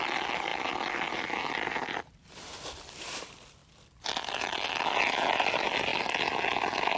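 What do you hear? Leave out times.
Spray foam gun on a pressurised can of polyurethane foam, dispensing expanding foam into the seams of insulated concrete forms: a steady crackling hiss.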